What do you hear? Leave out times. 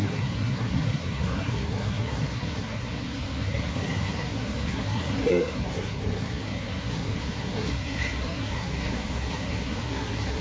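EP2D electric multiple unit running along the line.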